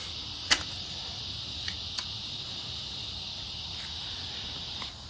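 Frame hinge latch lever of a Dahon Vybe D7 folding bike being pulled open: one sharp click a little under a second in, then a few fainter clicks. A faint steady high hiss runs underneath.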